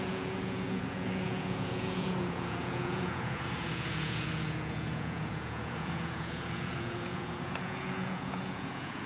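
Claas Jaguar self-propelled forage harvester working a row of grass, its engine and chopper running with a steady drone. The hum dips slightly in pitch around the middle and comes back up later.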